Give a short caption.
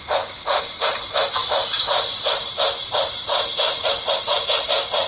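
Märklin H0 model steam locomotive's sound module playing steam exhaust chuffs through its small speaker as the loco runs.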